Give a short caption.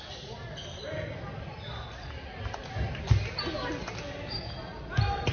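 Volleyball bouncing and being struck on a hardwood gym floor, with sharp impacts scattered through.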